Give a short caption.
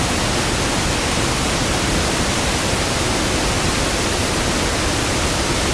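Waterfall: heavy whitewater pouring over a rock ledge, a steady, unbroken rush of water noise.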